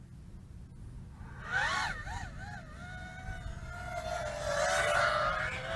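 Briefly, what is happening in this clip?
HGLRC Sector 5 V3 FPV quadcopter with 1900 kV brushless motors whining in flight, its pitch sweeping up and down with the throttle.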